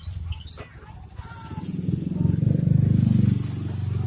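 A motorcycle engine running close by, building up from about one and a half seconds in, loudest around three seconds, then easing off slightly. In the first second, a caged Javan bush lark gives a few short high chirps.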